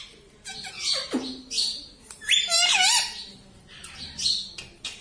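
Rose-ringed parakeet calling: a few gliding, whistling calls, a falling whistle about one and a half seconds in, and a loud wavering squawk about halfway through, followed by a run of short chirps.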